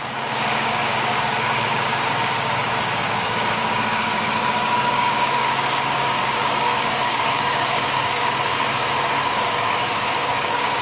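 Milling machine running, its end mill cutting hex flats on a threaded metal puller: a steady machine drone with a high whine over a low hum.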